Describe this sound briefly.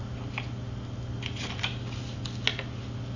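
Scattered light clicks and rustles of cardstock pieces and foam tape being handled and pressed on a cutting mat.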